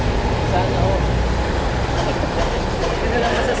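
Steady low rumble of passing street traffic, with faint voices of people standing around.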